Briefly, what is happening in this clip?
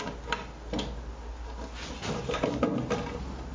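Aluminium rip fence guide rail scraping and knocking against the saw table's edge and its mounting bolts as it is shifted back and forth and worked onto the bolts, with frequent irregular clunks.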